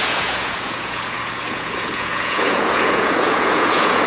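Single-engine floatplane's propeller engine running as it moves across the water, growing louder about halfway through, over a steady rushing noise.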